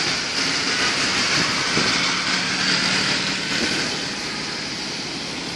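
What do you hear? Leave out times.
Traffic passing on a rain-soaked road.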